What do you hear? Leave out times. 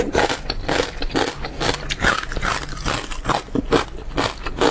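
Close-miked crunchy chewing of gongcai (celtuce stem strips): a rapid, irregular run of crisp crunches and mouth clicks.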